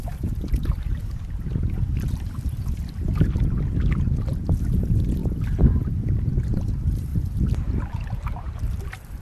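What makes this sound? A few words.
wind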